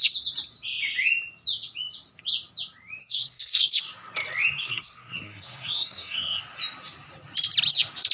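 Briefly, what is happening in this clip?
Ciblek gunung, a prinia, singing in full voice.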